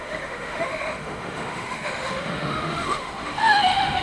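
Electric motor and drivetrain of a Traxxas Slash RC truck whining, the pitch rising and falling as the throttle is worked. The whine is loudest near the end, where its pitch falls.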